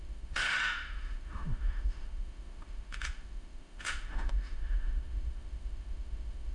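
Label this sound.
rifle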